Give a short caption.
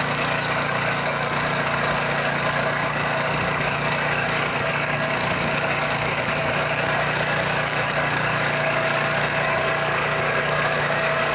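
The 9 HP single-cylinder four-stroke air-cooled petrol engine of an RI 740 power weeder running steadily while its rotary tines till hard soil.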